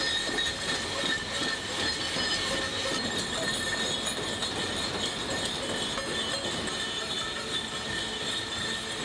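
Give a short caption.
Heavy industrial machinery running steadily, a dense metallic noise with several high squealing tones held throughout.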